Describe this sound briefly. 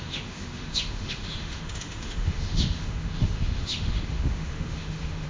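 Birds chirping: scattered short, sharp high chirps over a steady low hum.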